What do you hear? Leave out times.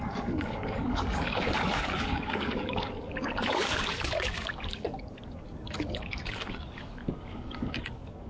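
Water splashing and sloshing around a plastic kayak, in irregular bursts as a paddle works the water and a hooked largemouth bass is brought aboard, with knocks of gear against the hull.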